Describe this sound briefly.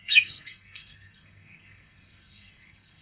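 Male common blackbird singing.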